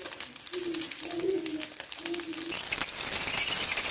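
Rice frying in oil in an aluminium wok, crackling and sizzling, with a metal spatula stirring and scraping it from about three seconds in. A few low, short bird calls sound in the background during the first half.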